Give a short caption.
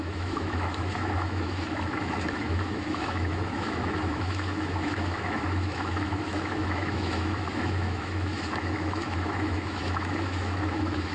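Wake water rushing and splashing against a kayak hull close behind a motorboat, over the steady low drone of the motorboat's engine.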